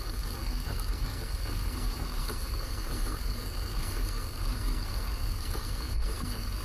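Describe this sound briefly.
Mini lathe running slowly with its spindle turning: a steady low hum with a faint high whine.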